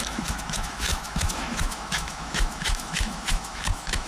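Knife blade scraping soil and debris off the base of a freshly picked bolete mushroom's stem: a run of short, quick scrapes, about three or four a second.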